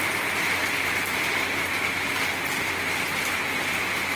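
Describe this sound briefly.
Steady rain falling on a tiled courtyard, a continuous hiss of drops on wet tiles.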